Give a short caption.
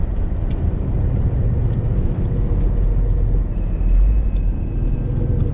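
Scania R450 lorry's 13-litre straight-six diesel pulling steadily on the road, with road rumble, heard from the cab; the engine note rises and falls a little with load. Light rattles and clicks come now and then.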